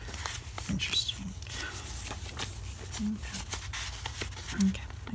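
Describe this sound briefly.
Overhand shuffling of a handmade tarot deck printed on thin printer paper, the cards giving a continuous run of quick papery rustles and flicks.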